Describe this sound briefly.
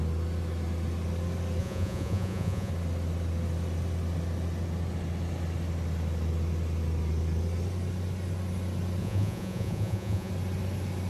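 Komatsu PC210 excavator's diesel engine running steadily under load, close at hand, as it tows a mired truck on a strap through mud.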